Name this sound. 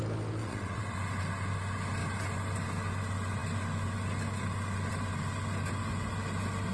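tractor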